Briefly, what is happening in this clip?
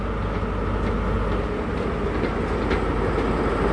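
First Great Western High Speed Train (InterCity 125) passing.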